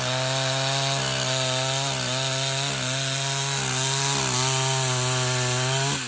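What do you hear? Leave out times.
ZimAni 365 two-stroke chainsaw with a full-chisel chain running at full throttle, cutting through a large log; the engine pitch wavers as the chain bites into the wood.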